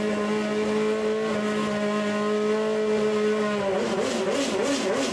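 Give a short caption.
2012 Red Bull RB8 Formula One car's 2.4-litre V8 engine running stationary in the garage at steady high revs.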